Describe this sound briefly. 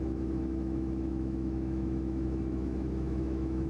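Boeing 757-200's jet engines heard inside the passenger cabin during the climb after takeoff: a loud, steady drone with a strong humming tone over a deep rumble.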